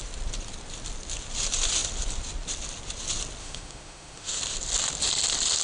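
Raccoon walking and foraging through dry leaf litter, its footsteps rustling and crunching the leaves in soft scattered bursts, loudest for a couple of seconds near the end.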